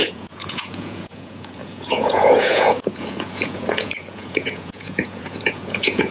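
Close-miked chewing of green-apple bubble gum, with many small wet mouth clicks. A louder, longer crunching burst of about a second comes around two seconds in.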